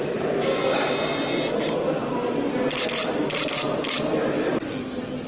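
Indistinct voices of people talking, with a quick run of sharp clicks about two and a half seconds in; the sound drops abruptly near the end.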